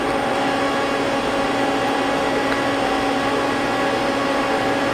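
Steady machine hum with a constant low tone and a few higher ones: a powered-up CNC lathe with its fans running in the shop.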